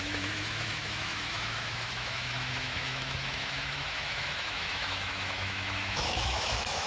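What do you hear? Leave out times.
Hornby OO gauge model locomotive and coaches running along the track: a steady rolling hiss of wheels on rail with a faint low motor hum.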